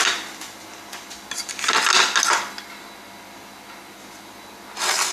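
Kitchen utensils clinking and scraping against a ceramic mug and plate, in three short spells a couple of seconds apart, as powdered biscuit is added to bread crumbs.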